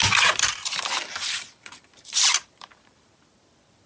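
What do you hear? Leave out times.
Sliding-blade paper trimmer cutting a sheet of patterned paper: a short click.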